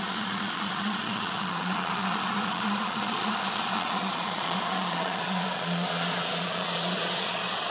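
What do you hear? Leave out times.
John Deere 4640 Pro Stock pulling tractor's turbocharged diesel engine at full power while pulling the sled, a loud steady drone.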